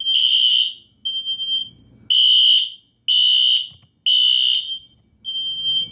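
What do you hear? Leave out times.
Home fire alarm system going off, set off by incense smoke in a ceiling smoke detector.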